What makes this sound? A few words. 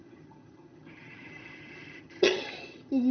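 child voice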